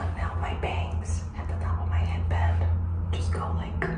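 A woman whispering close to the microphone, the words breathy and hissing, over a steady low hum.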